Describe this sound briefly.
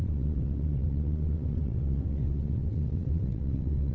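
Steady low rumble of jet engines and rushing air heard inside an airliner cabin, shortly after takeoff while the plane is still low.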